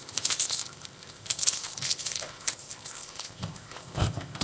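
Rustling and light clicking of hands and phone against a reptile enclosure, then a key worked in the lock of the terrarium's sliding glass doors, with a few dull knocks near the end.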